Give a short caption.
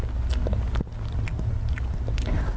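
Eating a soft cream dessert: a metal spoon scraping and clicking inside a plastic cup.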